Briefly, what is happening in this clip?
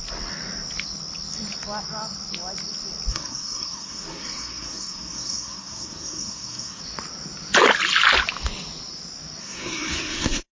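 Steady high-pitched chorus of insects at dusk.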